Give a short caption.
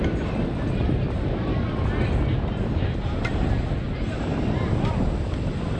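Steady wind rumbling over the camera microphone, with distant, indistinct voices of players and coaches on an open ball field.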